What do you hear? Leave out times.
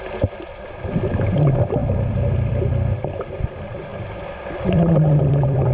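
Diver breathing through a regulator underwater: bubbling exhalations and low groans that fall in pitch, several times, over a steady hum.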